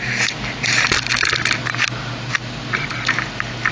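Handling noise from a handheld camera being moved: a run of irregular crackles and clicks, with one sharp click about two and a half seconds in.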